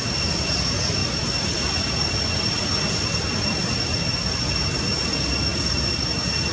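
Steady outdoor background noise: an even rushing hiss with a thin, steady high-pitched whine over it, and no distinct calls or knocks.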